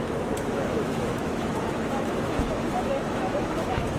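Several people talking at once, none clearly, over steady road traffic noise.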